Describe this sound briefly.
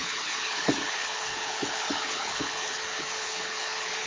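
Hot-air blow-dry brush running: a steady rush of blown air over an even motor hum, with a few light clicks and knocks from the round brush being worked through the hair.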